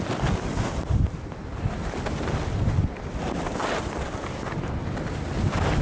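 Wind buffeting the microphone of a camera carried by a skier on the move, with the hiss and scrape of skis over packed snow swelling and easing every second or two.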